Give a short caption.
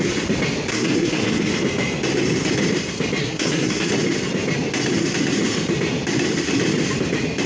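Freight train's container flatcars rolling past at speed: a steady rumble of steel wheels on rail with a repeating clickety-clack of wheelsets over the rail joints.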